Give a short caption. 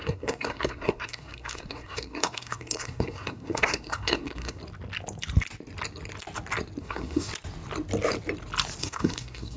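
Close-miked eating.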